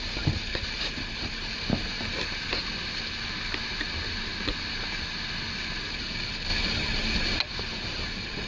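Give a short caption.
Kittens scrabbling and rustling under a cotton blanket over a steady hiss, with a few sharp clicks.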